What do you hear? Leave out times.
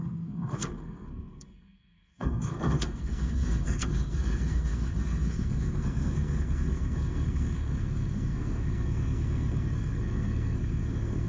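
1930 Ford Model A's four-cylinder engine cold-starting in below-zero cold.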